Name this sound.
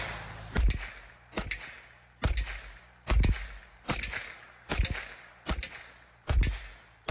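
rifle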